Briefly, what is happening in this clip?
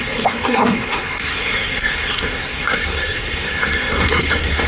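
Water trickling and dripping in a toilet cistern, in small irregular splashes.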